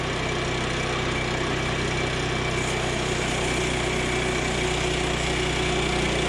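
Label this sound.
sawmill engine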